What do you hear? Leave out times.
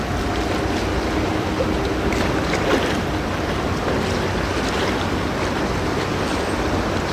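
Steady wind on the microphone and water noise, with a faint low hum of ship engines underneath.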